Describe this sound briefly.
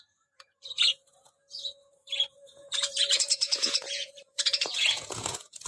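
A flock of caged budgerigars chirping and chattering: many short, high chirps with longer warbling runs.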